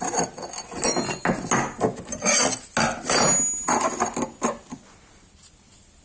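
Steel knife blanks being picked up and set down on a hard floor: a quick run of metal clinks, knocks and scrapes with a short ring, stopping about four and a half seconds in.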